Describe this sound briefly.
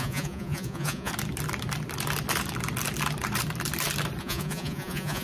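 Plastic packaging of a pack of mochi crinkling and crackling as it is opened by hand: many small irregular clicks.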